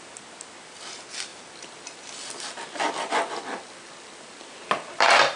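Kitchen knife sawing through partly frozen raw chicken breast on a plastic cutting board: a few scraping strokes around the middle, then a sharp knock and a louder scrape of the blade near the end.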